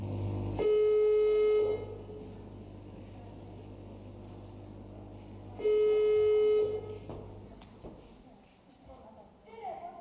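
A loud, steady horn-like tone sounds twice, each blast about a second long and about five seconds apart, starting and stopping abruptly over a low rumble that fades out near the end.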